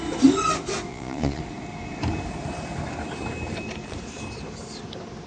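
Class 423 S-Bahn electric multiple unit pulling away, its electric drive giving a steady whine of several tones that fades as it leaves. A sharp clunk about half a second in, then smaller knocks about one and a half and two and a half seconds in.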